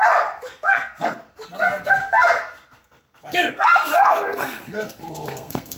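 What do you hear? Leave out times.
Belgian Malinois barking repeatedly: a few scattered barks.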